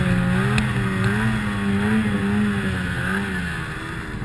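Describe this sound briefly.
Tuned 2008 Ski-Doo Summit 800 two-stroke snowmobile engine working through deep powder.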